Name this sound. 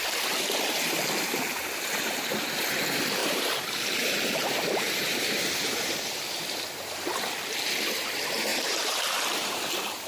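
ocean waves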